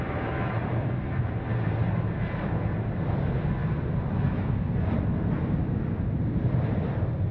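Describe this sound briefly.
A Boeing 737-800's two CFM56-7B turbofan engines at takeoff thrust during the takeoff roll.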